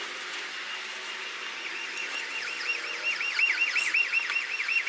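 Car alarm sounding, a fast, regular warble of short falling tones, about five a second, starting about two seconds in and growing louder.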